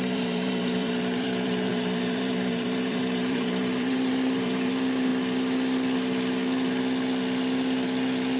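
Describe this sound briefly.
Toyota Tercel four-cylinder engine idling steadily just after a cold start at −30 °C, having sat for three weeks.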